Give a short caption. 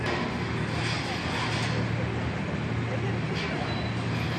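A Toyota SUV's engine runs at low speed with a steady low hum as it crawls along an off-road demonstration course.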